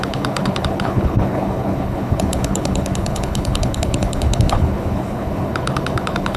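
Gaming mouse scroll wheel turned in three spells, its notches giving faint, even ticks about ten to twelve a second, with one soft thump about one and a half seconds in.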